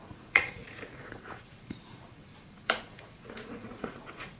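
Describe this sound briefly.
Thick slime being stirred and folded with a utensil in a glass dish, giving quiet sticky pops and clicks.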